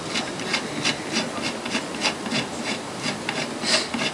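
Repeated short metallic scrapes, about three a second, as the axle of a Sturmey-Archer three-speed hub clamped in a vise is twisted back and forth by hand, its threaded parts grating as they turn.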